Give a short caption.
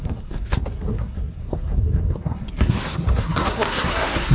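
Wind buffeting the microphone on an open boat, with scattered knocks.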